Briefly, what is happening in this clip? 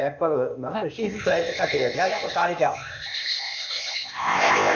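Electric motor of a paper bag making machine, first a low steady hum.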